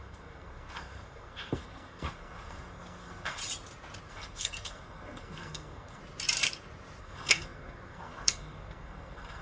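Clothes hangers scraping and clicking along a clothes rail as garments are pushed aside one by one, with fabric rustling: about eight short, irregular scrapes, the longest and loudest a little past the middle.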